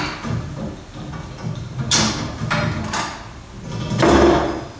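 Metal tube rails of a wheelbarrow frame being handled and fitted together, giving a few separate knocks and scrapes, the loudest about four seconds in.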